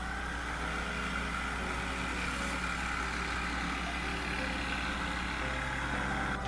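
Corded jigsaw cutting a curve through plywood: a steady motor whine with the blade rasping through the wood. It cuts off briefly near the end and starts again.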